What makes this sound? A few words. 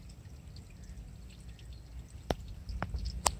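wind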